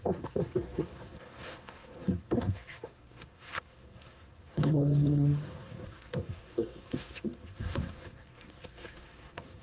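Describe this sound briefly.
Handling sounds of log-wall building: clumps of moss torn and pressed into the gaps between stacked logs, with footsteps on bare earth and scattered knocks.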